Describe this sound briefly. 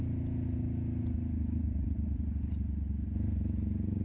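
Honda CB500X's parallel-twin engine through a LeoVince LV10 exhaust, heard close to the exhaust while riding.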